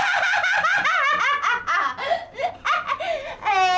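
A woman laughing loudly in high-pitched peals, one long run at the start and then choppier bursts of giggling.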